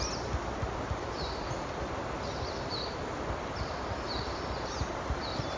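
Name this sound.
bird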